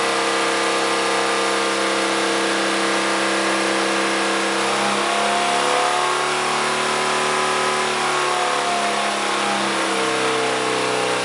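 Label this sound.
car engine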